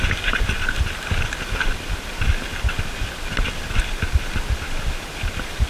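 Mountain bike rolling over rocky dirt singletrack, with tyre crunch, the bike rattling, and a few sharp knocks from bumps, the loudest about three seconds in. Under it runs a constant low, gusty rumble of wind and jolts on the microphone.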